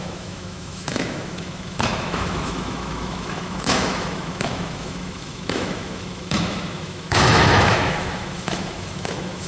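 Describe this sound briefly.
Basketball bouncing on a hardwood gym floor.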